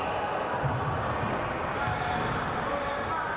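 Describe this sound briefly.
Live gym sound of a basketball scrimmage: a basketball bouncing on a hardwood court, with players and onlookers talking and calling out, echoing in a large hall.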